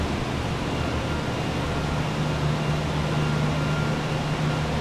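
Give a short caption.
Several carpet-drying air movers and a dehumidifier running steadily, set up to dry out a water-damaged building.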